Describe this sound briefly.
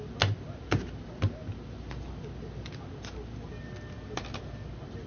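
Light, scattered clicks and taps of trading cards being handled and sorted by hand.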